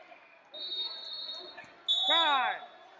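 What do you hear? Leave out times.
Sounds of a wrestling bout in a large hall.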